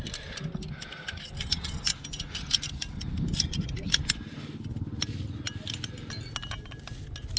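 Aluminium carabiners and a quickdraw clinking and jangling as they are handled and clipped, many small sharp metallic clicks over a low rumble.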